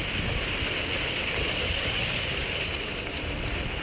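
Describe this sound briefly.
Mountain bike riding over a dry, rocky dirt trail: tyres crunching and the bike rattling, with wind rushing over a helmet-mounted camera's microphone and a few sharper knocks.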